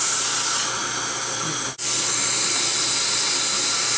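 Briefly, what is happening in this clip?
Biolase Waterlase Er,Cr:YSGG dental laser working inside a tooth during root canal treatment: a steady, high hiss from its water-and-air spray.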